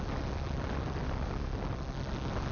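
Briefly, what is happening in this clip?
Multirotor drone's motors and propellers humming steadily.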